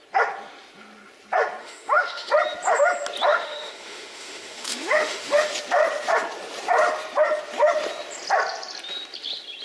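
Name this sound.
dog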